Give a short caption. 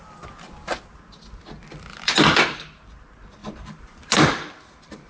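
Chrome window trim being pried off a car's door frame, its clips letting go with a few sharp snaps.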